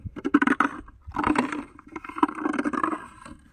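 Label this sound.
plastic bottle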